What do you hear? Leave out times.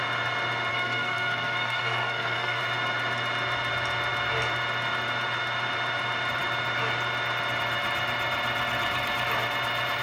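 Vertical milling machine running.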